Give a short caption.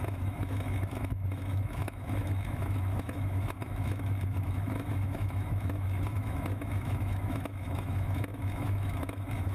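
Wind and road vibration on a seat-post-mounted GoPro Hero 2 on a moving bicycle: a loud, steady low rumble with a hiss over it.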